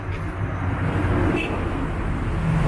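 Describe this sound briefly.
Road traffic.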